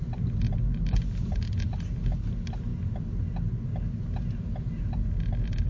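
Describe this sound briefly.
Car cabin sound while driving: steady engine and road rumble.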